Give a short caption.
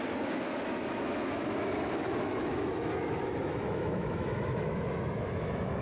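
A formation of F-16 fighter jets passing overhead and moving away.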